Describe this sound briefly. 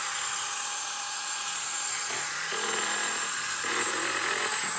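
Electric hand mixer running steadily with a high whine, its beaters churning thick cream in a plastic tub.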